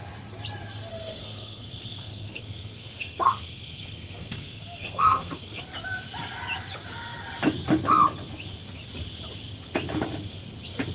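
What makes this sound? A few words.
chicken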